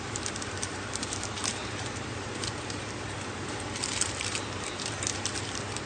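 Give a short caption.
Soft rubbing and crinkling as a thin plastic-gloved hand wipes a pad soaked in liquid green polishing compound across the smooth face of a leather strop, with scattered small clicks and scratches. A steady low hum runs underneath.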